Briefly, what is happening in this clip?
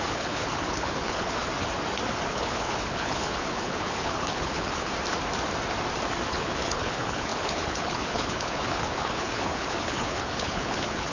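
Steady rain falling: an even hiss with many scattered sharp drop taps.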